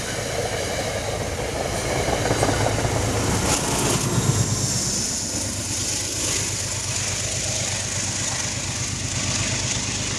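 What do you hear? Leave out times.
Metro-North push-pull passenger train approaching and passing at speed, cab car first. The rush of steel wheels on rail grows quickly and is broken by sharp clicks over rail joints.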